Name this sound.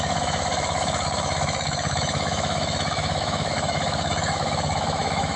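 boat tractor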